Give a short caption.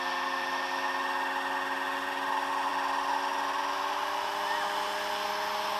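Scale AS350 radio-controlled helicopter, 700 size, spooling up on the ground.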